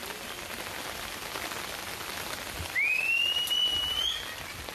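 Steady rain falling. About two and a half seconds in, a single whistled note slides up and then holds for about a second.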